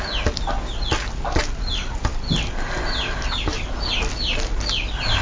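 Birds cheeping: a steady run of short, high, falling cheeps, two or three a second, with a few sharp clicks and taps mixed in.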